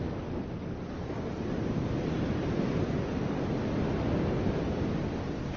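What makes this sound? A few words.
surf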